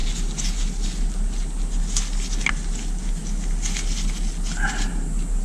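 Small clicks and taps of a metal backing shim being fitted onto a new brake pad by gloved hands, with one sharper click about two and a half seconds in, over a steady low hum.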